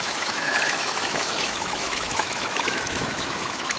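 Steady hiss of fizzing, bubbling water with many small crackles, from the thick foam on the water in a fish bag holding freshly caught fish.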